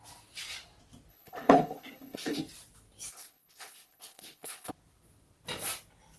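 Scattered light knocks and rustles of kitchen things being handled and set down, with one sharper knock about two seconds in.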